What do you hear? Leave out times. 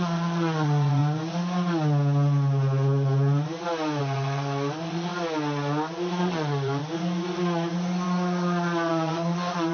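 Random orbital sander running as it sands a wooden dresser top. Its motor hum keeps dipping and rising in pitch as the sander works across the wood.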